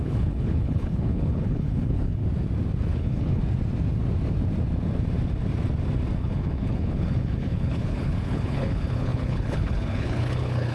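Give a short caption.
Motorcycle on the move with heavy wind noise over the microphone at speed.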